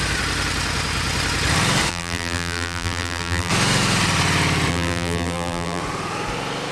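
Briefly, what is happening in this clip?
Harley-Davidson Night Rod Special's 1250 cc V-twin running through its dual exhaust, idling steadily between six sharp throttle blips that rise and fall in pitch.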